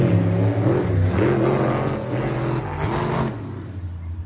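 School-bus-bodied monster truck's engine revving hard, its pitch rising and falling several times, then easing off about three and a half seconds in.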